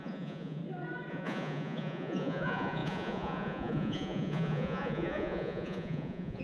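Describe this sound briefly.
Busy badminton hall: indistinct voices of many players talking and calling across the courts, with frequent sharp racket hits on shuttlecocks scattered throughout, echoing in the large gym.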